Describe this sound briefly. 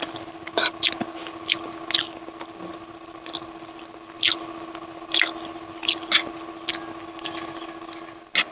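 Close-miked eating of Maggi instant noodles and boiled egg: chewing with about a dozen short, sharp mouth and fork clicks scattered through, over a faint steady hum.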